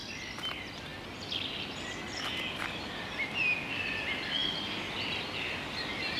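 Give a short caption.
Small garden birds chirping and twittering continuously in a busy chorus.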